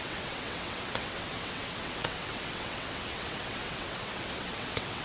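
Three sharp metal-on-metal hammer blows on a chisel held in tongs, cutting into the edge of a hand-forged iron blade. The first two blows come about a second apart and leave a brief high ring; the third comes near the end.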